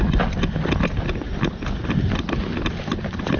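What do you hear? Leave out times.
Footsteps of a person walking across grass and dry ground, a steady run of short crunchy steps.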